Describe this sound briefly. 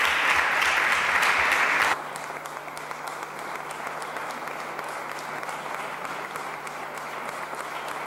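A room full of people applauding steadily and at length.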